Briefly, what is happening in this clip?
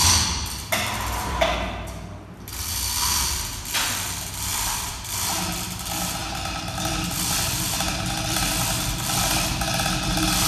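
Hand-pulled overhead chain hoist being worked, its load chain rattling through the block with a steady fast clicking of the ratchet as it takes the weight of an aluminum boat hull.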